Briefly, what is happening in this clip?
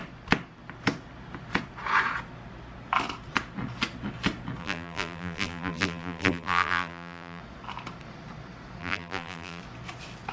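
Knife chopping a thin egg crepe into strips on a plastic cutting board.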